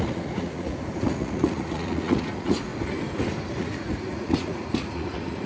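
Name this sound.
train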